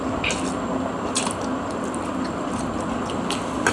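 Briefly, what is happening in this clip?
A person chewing and slurping instant noodles, with short wet mouth clicks a few times, faint over a steady low hum.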